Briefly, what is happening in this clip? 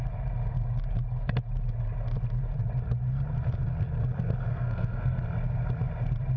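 Arctic Cat Wildcat Sport side-by-side's engine running steadily at a constant low drone as the machine drives along a rough dirt trail.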